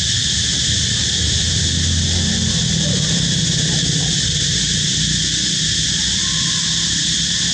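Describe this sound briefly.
Loud, steady chorus of insects buzzing without a break.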